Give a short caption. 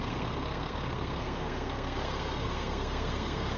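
Leitner LH500 snow groomer's MAN D2866 inline-six diesel idling steadily, heard close at the engine bay and exhaust.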